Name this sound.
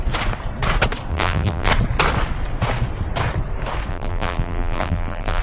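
footsteps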